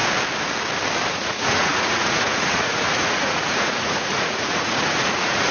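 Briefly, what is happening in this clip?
Heat gun running on its high setting: a loud, steady rush of blown air.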